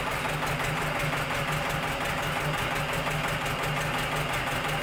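An engine running at a steady speed with a fast, even knocking beat over a constant hum.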